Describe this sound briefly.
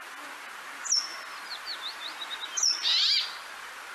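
Songbirds calling in a steady, repeating pattern.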